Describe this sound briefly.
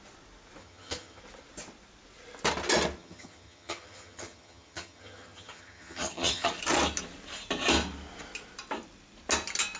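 Metal clanking and clinking as a locking welding clamp is taken off a thin sheet-metal strip and the strip is handled on a steel grating.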